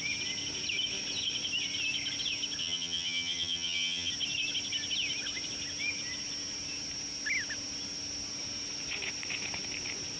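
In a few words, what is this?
birds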